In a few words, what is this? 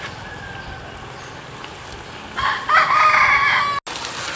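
rooster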